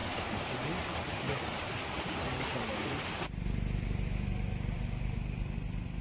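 Rushing water of a small waterfall, a dense steady hiss, which cuts off abruptly about three seconds in to a quieter, steady low hum.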